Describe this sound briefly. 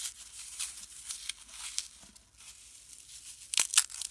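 Dry, unsoaked green floral foam crushed and crumbled between the fingers, giving a dense, uneven run of sharp crunches and crackles, some much louder than others.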